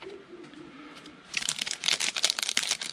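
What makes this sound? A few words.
card pack wrapper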